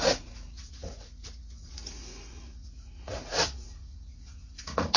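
Plastic paint cups being flipped and set down upside down on a canvas: three short handling noises, about a second in, about three and a half seconds in, and a quick clatter of clicks near the end.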